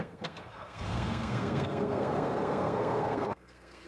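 A belt-driven woodworking machine cutting wood: a loud, dense cutting noise starts about a second in and cuts off suddenly near the end, leaving a quieter steady hum.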